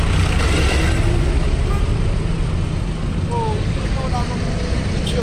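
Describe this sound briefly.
Street traffic: jeepneys and cars driving past close by, a steady low engine rumble that swells and eases as vehicles pass.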